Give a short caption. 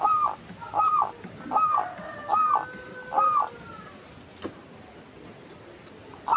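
Zebra dove (perkutut) cooing.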